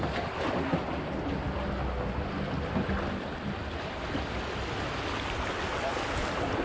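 Steady rush of river water around a kayak, with wind buffeting the microphone and a few short splashes.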